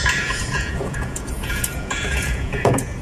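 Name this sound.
spanner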